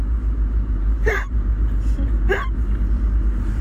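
Steady low rumble inside a car cabin, with two brief voice sounds that fall sharply in pitch, one about one and a half seconds in and one about a second later.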